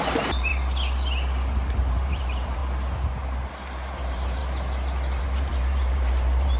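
Steady low wind noise on the microphone, with a few short bird chirps scattered through.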